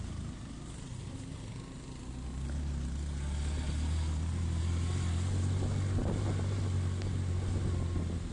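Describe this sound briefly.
Motorcycle engine running steadily with the bike underway on a dirt road.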